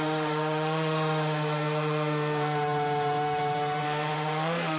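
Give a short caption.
Stihl 044 two-stroke chainsaw with a carbide-tipped chain, held at full throttle while it cuts through a roughly 16-inch maple log.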